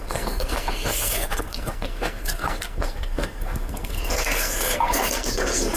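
Shells of marinated raw shrimp crackling as they are peeled apart by hand, with biting and chewing close to the microphone. There are many small clicks throughout, thickening into bursts of crackling about a second in and again near the end.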